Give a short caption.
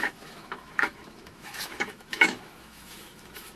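Irregular clicks, knocks and clatter as the underside cover plate of a Segway Ninebot F40 electric scooter's battery compartment is pried loose and lifted off.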